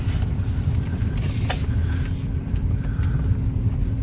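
A 1986 Alfa Romeo Spider Veloce's 2-litre twin-cam four-cylinder running while being driven, heard from inside the cabin as a steady low engine and road rumble with an even hum. There is a single faint click near the middle.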